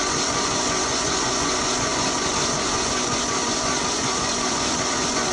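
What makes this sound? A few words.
engine cranking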